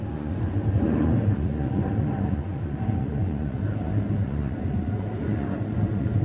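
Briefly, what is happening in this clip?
Boeing 777-300ER's twin GE90 turbofans at climb power passing overhead: a steady low jet rumble with faint whining tones that slowly fall in pitch as the airliner moves away.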